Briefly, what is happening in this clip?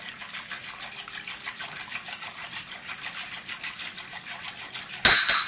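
Wire whisk twirled fast between the palms, churning milk cream with lukewarm water in a steel pot to separate out butter: a rapid, even, wet sloshing rhythm.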